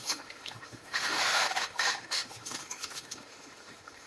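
Dried urad dal vadiyalu dropped into simmering drumstick curry in a stainless steel pan: two short rustling spells about one and two seconds in, with a few light metallic clicks.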